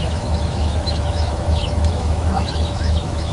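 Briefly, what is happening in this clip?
Birds chirping in short, irregular high calls over a steady low hum.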